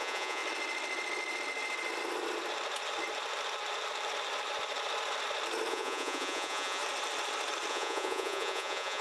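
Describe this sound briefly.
Metal lathe running as a carbide-insert tool turns a rough metal disc held in a three-jaw chuck.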